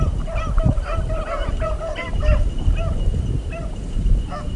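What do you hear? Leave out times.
A pack of beagles baying on a rabbit's track: a dense run of many short, overlapping, honking calls.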